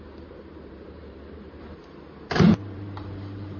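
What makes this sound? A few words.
appliance hum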